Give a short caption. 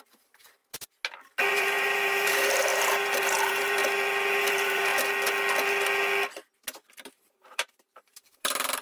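Pillar drill turning a hole saw that cuts through a metal gasket plate, in steady stretches broken by abrupt stops and restarts.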